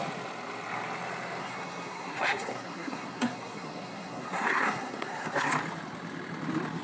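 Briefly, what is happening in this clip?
Tractor engine running, heard from inside the cab.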